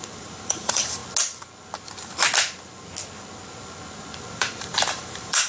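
Scattered sharp plastic clicks and clacks, about nine in six seconds, from a plastic toy blaster being handled while its battery compartment is worked on.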